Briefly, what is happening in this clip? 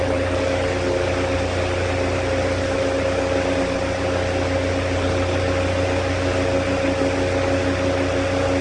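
Shinic 9-inch electric fan's motor humming steadily on a cold start, slow to come up to speed; the owner puts the long start-up down to the motor lacking a start capacitor.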